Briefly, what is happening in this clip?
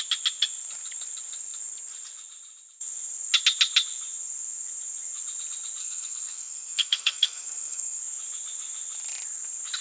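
Insects droning in a steady high-pitched hum.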